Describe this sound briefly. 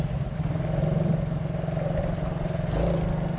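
Small motorcycle's engine running steadily as it is ridden along a road, with a few short knocks along the way.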